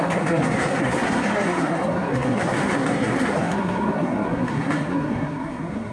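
PP1621AL fully automatic pallet stretch wrapper running, its turntable drive making a steady mechanical hum that fades away over the last few seconds as the machine winds down.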